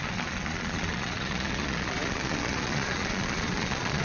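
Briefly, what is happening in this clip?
A truck engine idling steadily, growing gradually louder.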